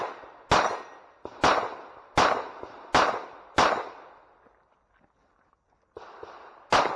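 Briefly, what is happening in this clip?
9mm Glock 17 pistol firing a timed stage.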